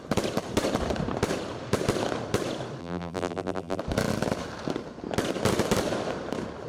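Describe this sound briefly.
Broekhoff Crown Majestic 281-shot consumer firework cake firing in a rapid, unbroken volley of shots and bangs.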